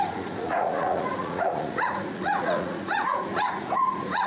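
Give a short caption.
Dogs barking and yipping in a shelter kennel block, in repeated bouts of short barks with quieter gaps between, over a steady low hum.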